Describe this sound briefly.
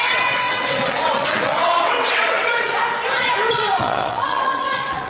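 A basketball being dribbled and bouncing on a hardwood gym floor.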